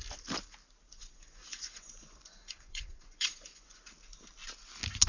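Stones being set down and shifted on chicken wire laid over dirt, making scattered scrapes, clicks and knocks, with heavier footfalls on stony ground near the end.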